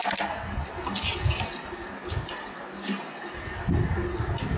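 A few sharp clicks on a computer: a quick cluster of three about a quarter second in, then fainter pairs about two and a half and four and a half seconds in, with a soft low bump just before four seconds, over faint room hiss.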